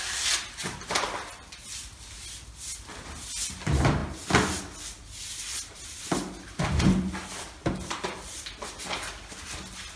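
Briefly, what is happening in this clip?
Scattered knocks, clatters and scrapes of a plasterer's filling knives and tools being handled and set down.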